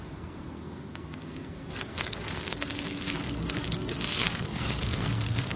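Tram approaching along the street, its low rumble growing steadily louder, with rustling and clicks from the phone being handled.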